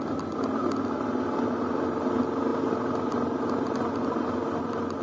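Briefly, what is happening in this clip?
Ducati Hypermotard's L-twin engine running steadily on a dirt forest road, its pitch rising and falling a little with the throttle, with light rattling and knocking from the bike over the rough gravel surface.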